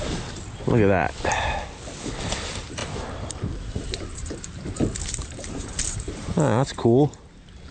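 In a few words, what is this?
wind noise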